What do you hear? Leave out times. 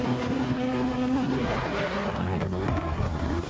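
DJI Phantom 2 quadcopter's motors and propellers whining, heard from the GoPro mounted on the drone, with wind buffeting the microphone.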